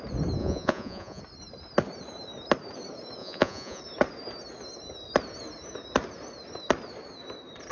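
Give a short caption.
Fireworks going off.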